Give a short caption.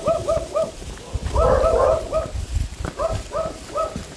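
A dog barking repeatedly in quick runs of three or four barks, with short pauses between the runs.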